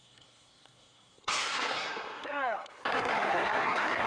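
A shotgun shot about one and a half seconds in, its noise dying away over a second or so with falling tones running through the tail. About three seconds in comes a dubbed-in burst of loud, even noise that starts and stops abruptly.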